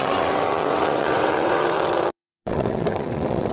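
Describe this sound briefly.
Drag cars launching and accelerating at full throttle, in several clips cut together. The engine note climbs in pitch and drops back at each gear shift.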